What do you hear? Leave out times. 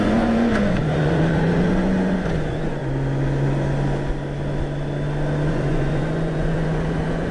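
Honda GL1800 Goldwing's flat-six engine pulling away from a stop.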